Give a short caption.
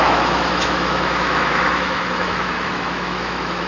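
John Deere 7820 tractor's six-cylinder diesel engine running steadily.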